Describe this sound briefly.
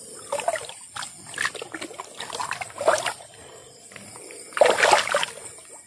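Shallow river water splashing and sloshing in irregular bursts as someone moves through it.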